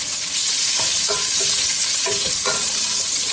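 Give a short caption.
Onions and garlic, and later pork liver, sizzling in hot oil in a nonstick pan while a spatula stirs, with frequent light clicks of the spatula against the pan.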